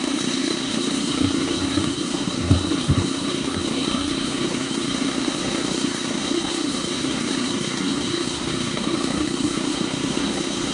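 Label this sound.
engine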